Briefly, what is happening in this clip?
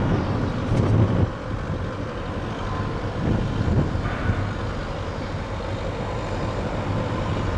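Airbus A330-300 airliner's twin General Electric CF6 turbofans at climb power, passing overhead and climbing away just after takeoff.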